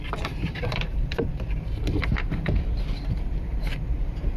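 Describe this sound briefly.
Irregular clicks and rattles of plastic wiring-harness connectors and cables being handled and plugged into a car head unit's CarPlay interface, over a low steady hum.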